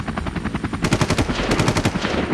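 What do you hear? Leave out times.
Automatic gunfire in several long, rapid bursts over a low steady rumble, as in a battle scene from a war film.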